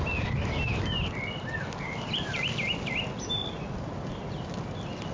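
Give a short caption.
Small birds chirping in the bush, a run of short, quick, high chirps in quick succession, with a few sharp crackles from the wood fire.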